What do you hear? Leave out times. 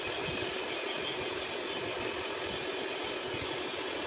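Lathe cutting tool turning down the spray-welded coating on a hydraulic screw shaft: a steady scraping hiss of the cut, with a few short dips in level.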